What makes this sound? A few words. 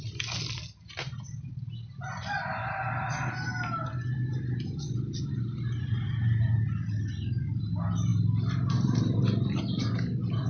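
rooster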